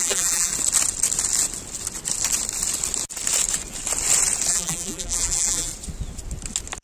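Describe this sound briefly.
Dry oak leaf litter rustling and crackling as a hand pushes through it to pick a morel mushroom, with a few sharp clicks among the rustle.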